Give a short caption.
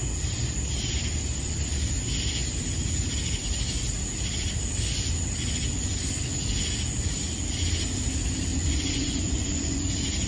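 Crickets chirping at night.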